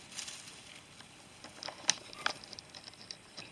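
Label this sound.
leaves rustling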